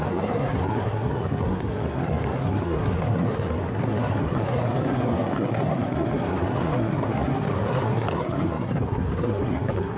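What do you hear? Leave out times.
Motorcycle engine running steadily while being ridden along a road, mixed with wind rushing over the microphone.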